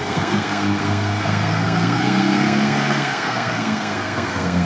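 Off-road 4x4's engine revving as it ploughs through mud and water: the revs climb, then drop off sharply about three seconds in and settle lower, over a steady hiss.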